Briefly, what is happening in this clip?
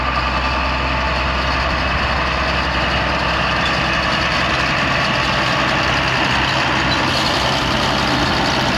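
John Deere 4055 tractor's six-cylinder turbo diesel running steadily with a round baler in tow, getting gradually louder as it comes closer.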